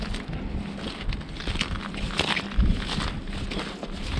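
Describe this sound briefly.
Footsteps through shell-strewn salt-marsh grass and mud.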